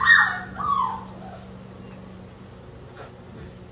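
Flat-coated retriever puppy whimpering: several short, high-pitched whines that slide up and down in pitch, dying away about a second in.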